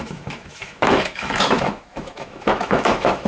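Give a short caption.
Cardboard boxes and packaged fireworks being handled inside a large cardboard shipping carton.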